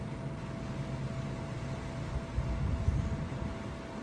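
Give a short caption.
Steady mechanical hum of an ice bath's chiller unit running.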